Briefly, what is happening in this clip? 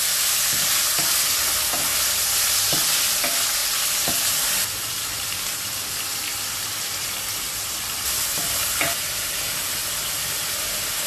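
Boneless chicken pieces frying in hot oil in a wok, a steady sizzle, with a wooden spoon stirring and tapping against the pan.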